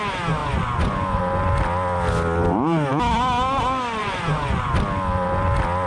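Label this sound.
RC car engine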